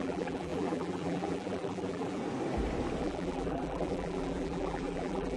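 Steady rush of river water, with splashing as a woman standing in the water scoops it over her arms. A low rumble comes in about two and a half seconds in.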